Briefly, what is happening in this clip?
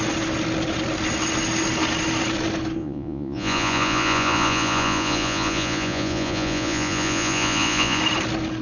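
Metal lathe running with a steady hum while a boring bar cuts an internal taper inside a part spinning in a four-jaw chuck.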